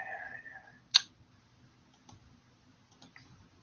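A single sharp computer-mouse click about a second in, followed by near silence with a few faint ticks.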